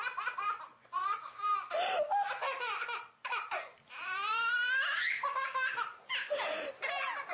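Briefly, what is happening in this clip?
A baby laughing hard in several long bouts of rapid, high-pitched laughs, with short pauses between the bouts.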